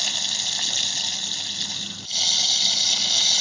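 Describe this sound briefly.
Oil sizzling steadily in a frying pan as breadcrumb-coated potato-and-egg cutlets shallow-fry.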